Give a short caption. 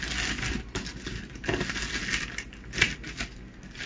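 Thick plastic courier pouch being cut with scissors and pulled open, its plastic crinkling and rustling in uneven bursts.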